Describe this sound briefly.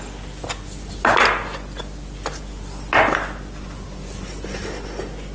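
Wooden parts knocking and clicking against a wooden frame as the pieces are handled and set in place: about ten irregular taps.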